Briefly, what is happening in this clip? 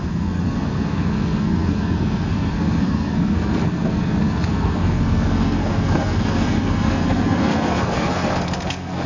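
Caterpillar 336E excavator's diesel engine running steadily while its sorting grapple tears into a brick house, with masonry crunching, cracking and rubble falling.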